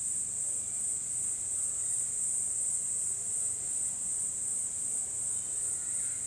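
Steady high-pitched chorus of insects shrilling, with a slight even pulse, over a low steady hum.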